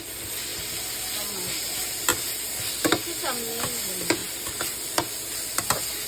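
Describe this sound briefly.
Ground pork and vegetables sizzling in a frying pan while a spatula stirs them. The spatula scrapes and knocks against the pan at irregular moments, over a steady frying hiss.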